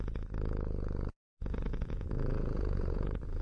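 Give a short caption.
A cat purring loudly and close up.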